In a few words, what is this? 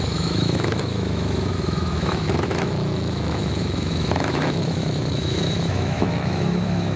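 motorcycle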